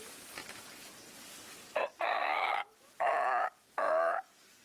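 Three loud animal calls, each about half a second long and about a second apart, with a wavering pitch.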